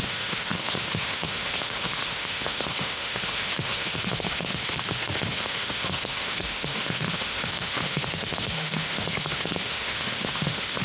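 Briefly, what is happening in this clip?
Heavy rain falling on forest leaves: a steady hiss packed with the patter of individual drops.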